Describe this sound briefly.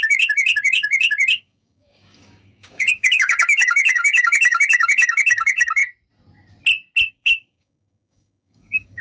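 Yellow-vented bulbul (trucukan) singing loudly in rapid chattering trills.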